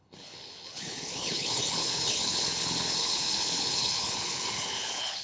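Cordless drill boring a carriage-bolt hole into a wooden trailer deck board: the motor spins up, then runs at a steady high whine that dips briefly in pitch as the bit bites into the wood, and stops shortly before the end.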